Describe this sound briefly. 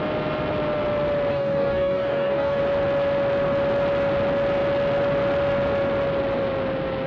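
Small electric RC plane motor and propeller whining steadily in flight, with airflow rushing over the onboard microphone.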